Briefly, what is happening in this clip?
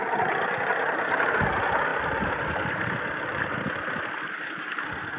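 Water splashing and churning around the tyres of an Axial SCX10 III RC crawler wading through a shallow stream, over the whir of its electric motor and drivetrain. The sound swells and eases.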